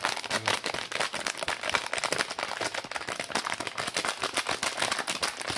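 A person chewing a mouthful of Nerds candy: loud, rapid, irregular crunching.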